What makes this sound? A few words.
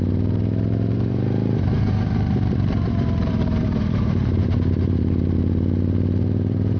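motorcycle engine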